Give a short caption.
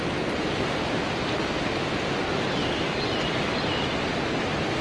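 Steady, even rush of fast-flowing water from the Cumberland River below the falls.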